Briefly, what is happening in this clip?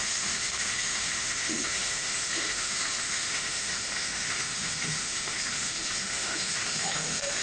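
Mackerel frying in hot oil: a steady sizzle with scattered sharp pops and crackles.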